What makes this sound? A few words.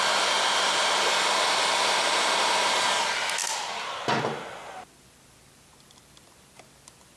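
heat gun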